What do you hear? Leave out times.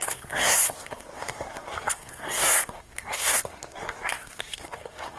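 A person slurping forkfuls of Korean spicy instant noodles.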